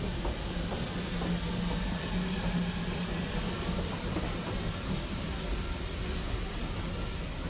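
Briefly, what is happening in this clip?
Narrow-gauge steam locomotive working on the track close by: a loud, steady hiss of steam over the rumble and clicking of rolling wheels.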